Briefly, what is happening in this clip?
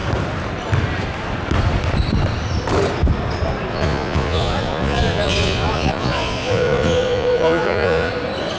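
Indoor basketball gym sound: a basketball bouncing on the hardwood court, with echoing background voices.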